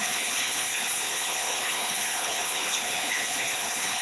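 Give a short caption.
Large sawmill band saw running and cutting timber: a steady, high-pitched hiss with a constant tone under it, broken by a few short knocks.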